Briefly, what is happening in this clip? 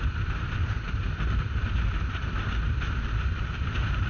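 Motorcycle riding at road speed: steady wind buffeting on the action camera's microphone over a constant engine and road drone.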